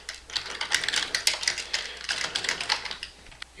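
Typing on a computer keyboard: a quick, uneven run of key clicks as a command is entered.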